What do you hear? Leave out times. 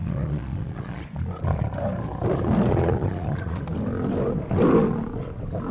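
A pride of lions growling and roaring over a buffalo kill as they feed.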